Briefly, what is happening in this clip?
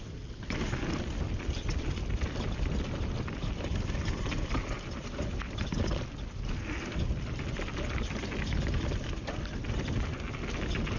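Mountain bike riding down a dirt flow trail: tyres rumbling and the bike rattling over the ground, with wind on the camera microphone.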